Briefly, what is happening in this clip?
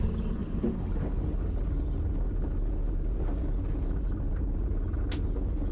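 Boat's outboard motor idling with a steady low hum, and wind buffeting the microphone.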